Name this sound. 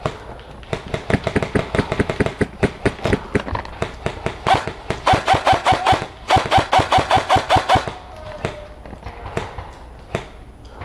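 airsoft gun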